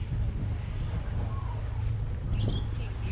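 Catamaran's diesel engine idling in neutral after berthing: a steady low rumble, with faint voices over it.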